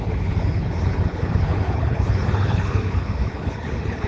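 Road traffic: cars and a pickup truck driving past on the road ahead, over a steady low rumble.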